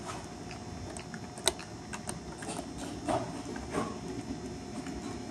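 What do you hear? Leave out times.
Irregular sharp clicks and knocks of rummaging through boxes, over the quiet mechanical running of a model freight train whose locomotive has no sound decoder, with a faint steady hum.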